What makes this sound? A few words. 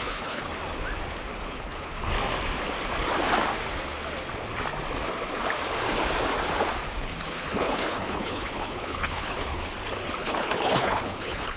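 ocean waves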